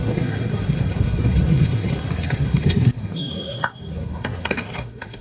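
Eggs sizzling in hot oil in a flat iron pan over a gas burner, over a steady low rumble. About three seconds in the sound drops sharply, and a few sharp clicks follow.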